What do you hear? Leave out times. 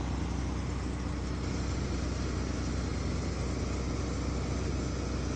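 Case 2290 tractor's diesel engine running steadily while it powers a silage bagger.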